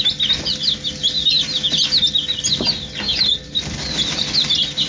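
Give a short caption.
A brood of young chicks peeping continuously, many short high chirps overlapping without a break, with scattered light taps and a faint steady hum underneath.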